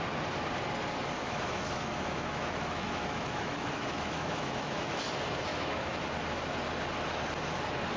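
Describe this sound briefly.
YSTADT KMD 3150X4 CNC double-bending hydraulic folding machine running: a steady, even mechanical drone with a low hum underneath, and a few faint clicks scattered through.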